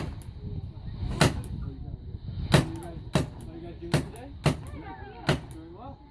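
Paintball marker firing a string of about seven single shots, each a sharp pop, at uneven intervals of about half a second to a second and a half.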